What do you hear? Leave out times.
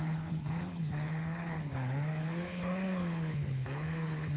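Small tractor engine revving up and down again and again as the tractor churns through deep mud.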